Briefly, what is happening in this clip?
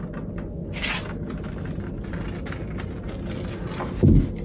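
Small dog's paws scuffing and ticking faintly on a hardwood floor as he staggers unsteadily after a seizure.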